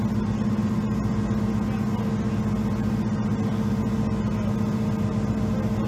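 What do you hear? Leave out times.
An engine running steadily at a constant speed: an even, unbroken hum with no change in pitch.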